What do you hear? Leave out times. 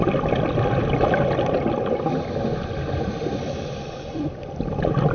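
Scuba diver breathing through a regulator underwater.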